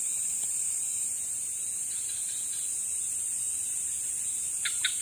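Steady high-pitched chorus of night insects such as crickets, with three short sharp chirps close together near the end.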